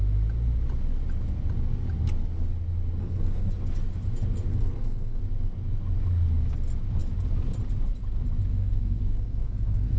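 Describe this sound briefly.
Steady low engine and road rumble of a car being driven, heard from inside the cabin.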